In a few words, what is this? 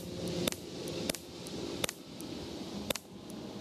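rifle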